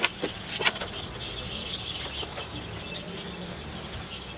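Three or four sharp clacks in quick succession as steel spring clamps are snapped onto the edges of a plywood box. Under them run a steady low rumble and birds chirping.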